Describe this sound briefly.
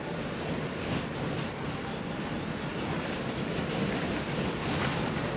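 New York City subway train running along an elevated track, heard from inside the car: a steady rumble of wheels on rail with occasional clacks over the rail joints.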